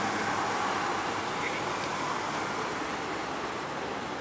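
Steady road traffic noise from the highway, slowly fading a little.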